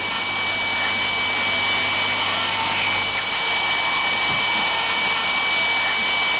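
High-speed surgical bone drill running steadily, a high-pitched whine over a hiss, as it drills through the temporal bone of the skull behind the ear.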